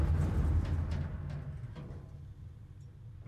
Rathauspassage elevator to parking garage
getting into and taking the elevator up to the parkplatz top floor, Aporee workshop
Germany, 2 February 2010